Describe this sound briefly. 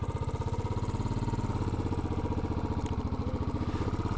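Single-cylinder Royal Enfield motorcycle engine running at low road speed, a steady, even pulse whose pitch rises and falls a little as the throttle is eased on and off.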